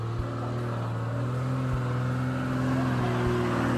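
Toyota Land Cruiser Troopcarrier's 1HZ diesel six pulling under load off-road, its pitch and loudness climbing a little near the end. A soft low knock comes about every second and a half.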